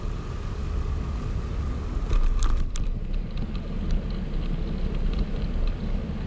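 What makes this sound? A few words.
wind noise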